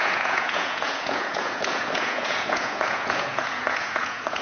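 Applause: a group of people clapping together, thinning out and getting quieter toward the end.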